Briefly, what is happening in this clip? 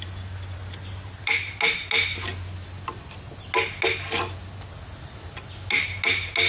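Hammer blows on wood, in bursts of several quick strikes with short pauses between, each strike ringing briefly.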